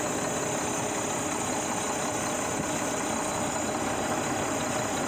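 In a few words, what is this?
diesel engine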